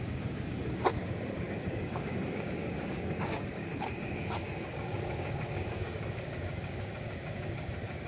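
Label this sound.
truck engine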